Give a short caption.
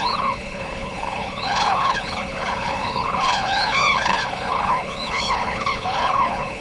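A large flock of waterbirds calling without pause, with many short calls overlapping one another.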